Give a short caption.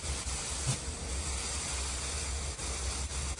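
A butane-fuelled mini gas thermal fogger running, a loud steady rushing hiss as it jets a plume of fog. The sound comes on suddenly at the outset.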